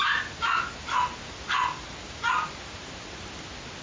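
A dog barking five times in quick succession, faint short barks.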